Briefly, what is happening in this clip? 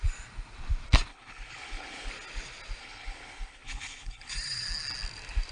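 Irregular low thumps of wind and handling on a body-worn action camera.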